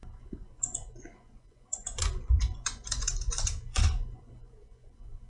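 Computer keyboard typing: a couple of isolated keystrokes about half a second in, then a quick run of keystrokes about one and a half seconds in that ends in one harder keystroke about three and a half seconds in.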